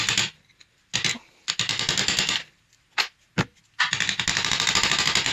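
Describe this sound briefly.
Pneumatic air hammer (air chisel) hammering against the crimped metal cap of an inner CV joint, splitting its seam to free the old boot.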